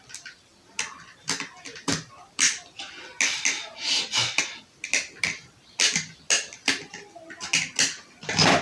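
Irregular sharp clicks and short scrapes of a small screwdriver working against the plastic housing of a fan-type LED bulb's panel.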